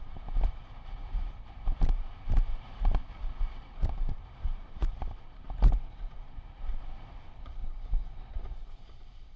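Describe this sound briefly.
Wind rumbling on an action camera's microphone and water rushing past a windsurf board sailing at speed through choppy sea, broken by repeated sharp knocks as the board slams on the chop.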